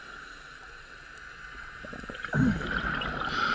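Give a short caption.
Scuba diver breathing through a regulator underwater.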